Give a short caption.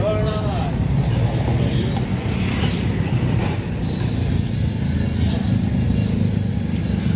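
Steady low engine rumble of road traffic, with men's voices talking at times.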